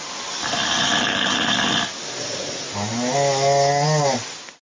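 A person snoring: a breathy breath, then a long, pitched snore. The sound cuts off suddenly near the end.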